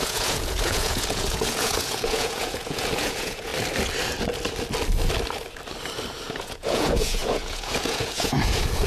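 Rustling and crinkling as the black battery cover is pushed and worked into place over a car battery, with a few light knocks in the second half.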